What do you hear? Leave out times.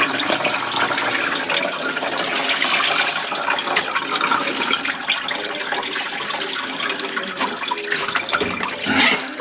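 Water running and draining through a kitchen sink.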